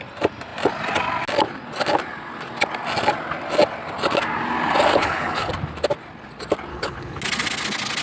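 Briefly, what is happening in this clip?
Chisel cutting and chipping a wooden knife handle, a quick run of sharp clicks and knocks as the blade bites into the wood.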